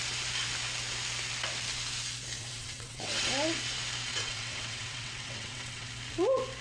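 Corn tortillas dipped in birria consommé sizzling on a hot electric griddle: a steady frying hiss, with a couple of light clicks.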